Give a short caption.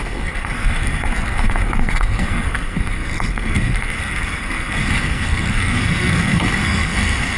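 Water rushing along the hull of a Melges 17 sailing dinghy under way just after a tack, with scattered short clicks and knocks.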